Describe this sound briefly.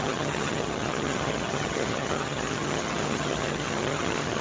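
Water of a large canal rushing past under a bridge: a steady, even hiss spread across all pitches.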